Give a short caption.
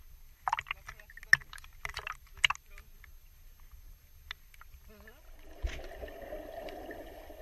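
Small waves splashing and slapping against an action camera held at the water's surface, in a few sharp splashes.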